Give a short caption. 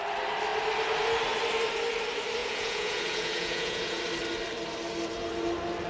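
A pack of IROC V8 stock cars at full throttle just after the green flag, their engines blending into one steady droning chord.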